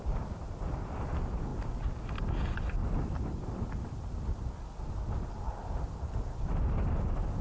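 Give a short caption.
Wind buffeting the microphone.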